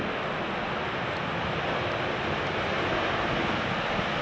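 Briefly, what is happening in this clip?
Jet engines of a Boeing 737 airliner on the runway: a loud, steady rush of engine noise.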